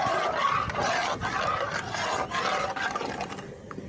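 Metal ladle scraping around the bottom of a metal pot as milk is stirred: repeated rasping strokes about twice a second, growing fainter near the end.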